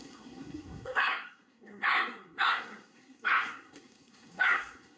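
Boxer puppy barking: five short, sharp barks, each under a second apart.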